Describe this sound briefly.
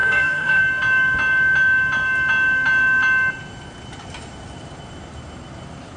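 Level crossing warning bell ringing continuously over the rumble of Melbourne Metro electric suburban trains passing over the crossing.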